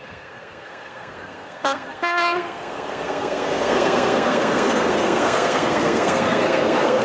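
Class 73 locomotive sounding two short horn blasts, the second slightly longer, as it approaches. The locomotives and wagons then pass close by, with loud wheel-on-rail noise building up and holding.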